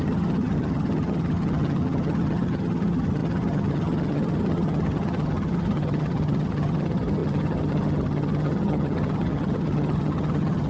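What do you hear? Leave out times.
Helicopter engine and rotor drone heard from on board, a steady low hum with no break.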